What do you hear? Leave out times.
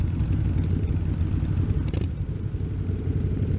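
Motorcycle engine running steadily under way.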